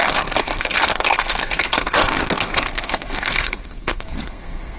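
A 2018 Topps Gallery baseball card pack's wrapper being torn open and crinkled by hand. It makes a dense crackle for about three and a half seconds, then goes quieter with a few light clicks.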